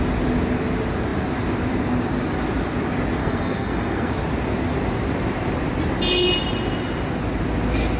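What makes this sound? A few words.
traffic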